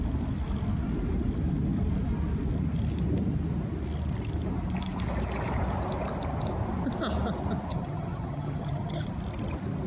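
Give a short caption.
Steady low outdoor rumble by the river, with scattered small clicks and rattles of fishing tackle being handled at the reel.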